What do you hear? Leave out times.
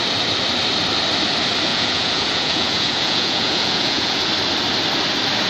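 Steady rushing of a rocky jungle stream, water pouring over stone into a rock pool.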